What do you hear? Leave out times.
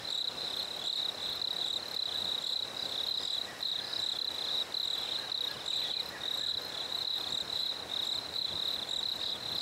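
Crickets chirping in a steady, evenly pulsing trill, with a few faint, short falling chirps now and then.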